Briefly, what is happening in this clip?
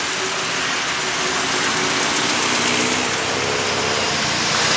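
A string of cars driving past slowly one after another, engines running.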